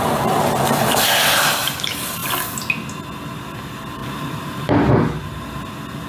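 Tea simmering in a saucepan, then milk poured in with a splashing, rushing sound about a second in. The simmer falls quiet after the pour. Two sharp knocks come about four and a half seconds in.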